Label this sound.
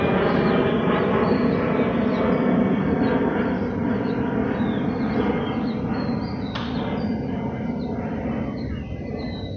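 drone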